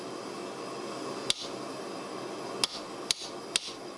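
Hammer blows on a punch driving into glowing steel bar stock on an anvil to punch a hole. There are four sharp strikes, one about one and a half seconds in and three in quick succession near the end, each ringing briefly. Under them runs a steady rushing noise.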